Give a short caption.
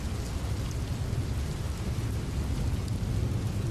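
Steady rain ambience: an even hiss of falling rain over a constant low rumble.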